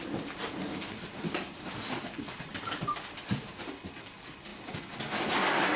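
Five-week-old golden retriever puppies at play: small whimpers and grunts among scattered knocks and scrabbling of paws on plastic toys, with a louder rustling scrape near the end.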